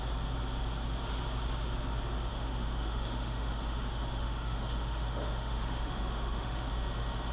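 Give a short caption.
Steady mechanical drone: a constant low rumble and hum with a hiss over it, with a few faint ticks.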